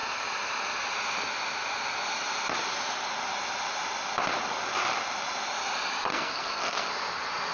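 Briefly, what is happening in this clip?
Fireworks going off.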